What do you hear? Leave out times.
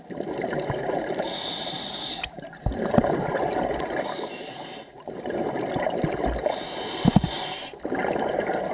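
Scuba diver breathing through a regulator underwater.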